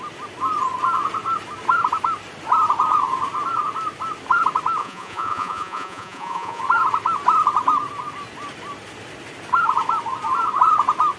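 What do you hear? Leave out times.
Zebra dove (perkutut) cooing.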